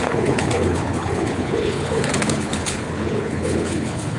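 Domestic pigeons cooing, several overlapping coos, with a sharp click about a quarter second in and a few light clicks around the middle.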